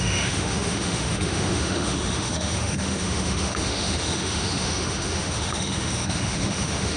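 Outdoor summer ambience: insects trilling in two steady high tones over a low steady rumble, with faint bird chirps and a few single sharp clicks, the loudest about three and a half seconds in.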